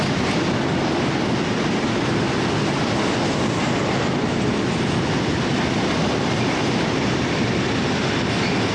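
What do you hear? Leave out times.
Freight train wagons crawling past over the crossovers, a steady, unbroken rumble of wheels on rail.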